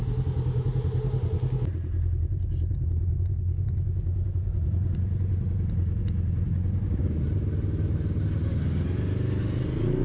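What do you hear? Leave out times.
Side-by-side UTV engine running under way on a dirt trail, heard from inside the open cab, a steady low rumble with some clatter.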